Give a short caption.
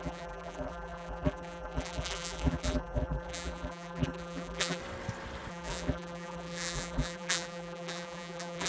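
Water trickling and splashing in an aquarium filter system, over a steady pump hum, with scattered light clicks and knocks.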